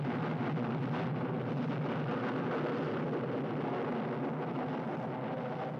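Rocket launch: the engines' loud, steady rumble at liftoff, easing slightly near the end.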